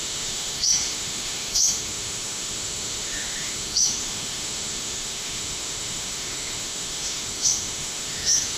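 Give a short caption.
Outdoor ambience: a steady high insect drone.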